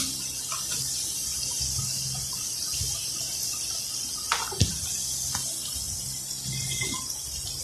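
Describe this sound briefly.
Corn fries deep-frying in hot oil: a steady high sizzle with scattered pops and crackles.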